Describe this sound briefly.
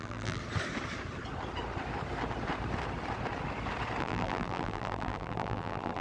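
Motorcycle riding through traffic on the open road: wind and road noise, with trucks passing close alongside.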